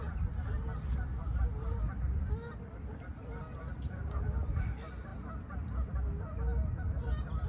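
Geese honking repeatedly, short calls one after another, over a low rumble.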